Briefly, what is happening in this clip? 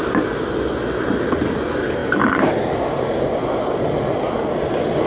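Handheld butane torch flame running steadily while it scorches the face of a pine log slice.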